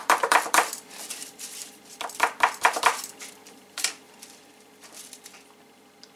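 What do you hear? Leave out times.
A Kinder Surprise egg being unwrapped and handled.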